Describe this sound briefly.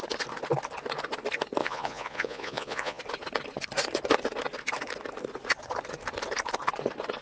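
Close-miked eating sounds: chewing and mouth noises in a dense, continuous run of wet clicks and crackles.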